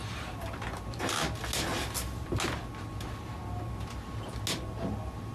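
Sears Roebuck brass ceiling fan of the Emerson 1895 series running at slow speed, a faint steady hum with irregular sharp clicks and knocks, about six in all, the loudest a little under one and a half seconds in. The fan runs out of balance and could not be balanced.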